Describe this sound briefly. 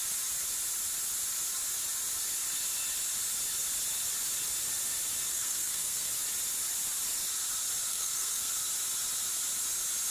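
Sawmill band saw running steadily and ripping white teak (gmelina) planks fed through its blade: a loud, unbroken hiss with a high whine.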